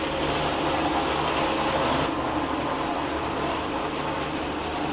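Steady mechanical hum with a high hiss, like machinery running. The hiss drops a little about two seconds in.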